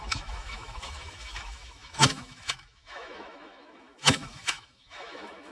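Two shotgun blasts from a Benelli 20-gauge semi-automatic, about two seconds apart, each followed by a fainter crack about half a second later.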